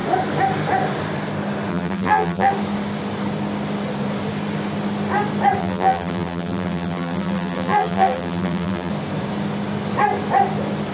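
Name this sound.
dog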